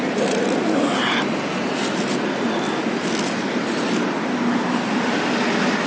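Steady street traffic noise, an even hiss with no distinct engine or horn standing out.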